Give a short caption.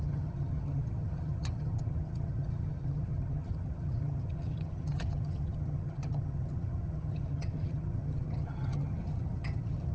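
A steady low rumble throughout, with scattered light clicks and taps of a screwdriver working the terminal screws of an RV fridge's 12-volt power input.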